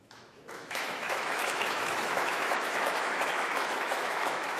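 Snooker audience applauding a pot, the clapping swelling up within the first second and then holding steady.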